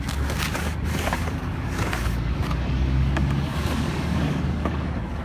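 Cardboard packaging and plastic rustling and knocking in scattered short clicks as a plastic toy seeder is lifted out of its box and handled, over a steady low rumble.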